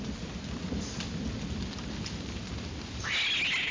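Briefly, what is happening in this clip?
Thunderstorm in rainforest: a loud, low rolling rumble of thunder under rain.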